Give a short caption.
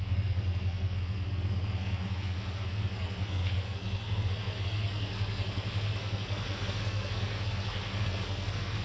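Chrysler 440 cubic-inch V8 with Lean Burn, newly swapped into a 1977 Dodge Royal Monaco Brougham wagon, running steadily with a deep, even hum.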